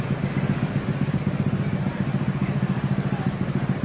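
Small motor scooter engine idling close by, running at low speed with a steady, fast low pulse.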